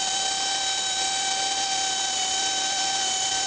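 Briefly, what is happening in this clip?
Pneumatic air ratchet spinning a fastener with a steady high whine, in two runs.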